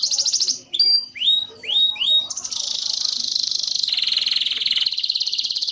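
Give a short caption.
Domestic canary singing: long, very rapid rolling trills that change pitch from one phrase to the next.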